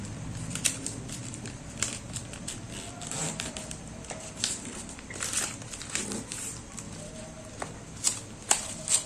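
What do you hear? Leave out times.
Sheet of origami paper being folded and creased by hand: faint, irregular crinkling and sharp crackles as the folds are pressed.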